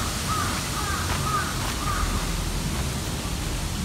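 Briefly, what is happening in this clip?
A bird calling in two runs of short, repeated, bending calls.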